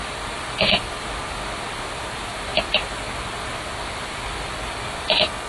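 Computer mouse button clicking, faint: three quick pairs of clicks spaced about two seconds apart, over a low steady hiss.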